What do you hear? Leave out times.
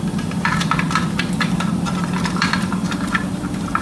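Light, irregular clicks and taps of an African grey parrot's beak working at a hanging clear plastic foraging toy, some single and some in quick little clusters.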